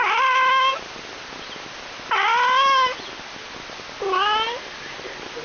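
Bengal cat meowing three times at birds outside the window. Each meow starts low and rises before levelling off, and the third is shorter and softer.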